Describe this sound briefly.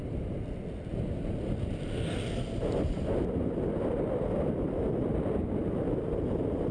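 Wind buffeting a small action camera's microphone.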